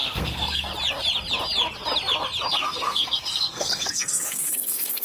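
A flock of chickens calling, a dense run of short, high, falling peeps and clucks. Near the end a rising sweep climbs in pitch over the calls.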